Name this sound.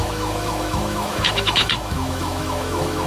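makeup palette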